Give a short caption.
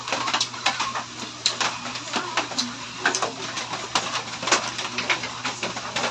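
Close-up mouth sounds of eating noodles by hand: wet lip smacks and chewing clicks, many short ones at an uneven pace.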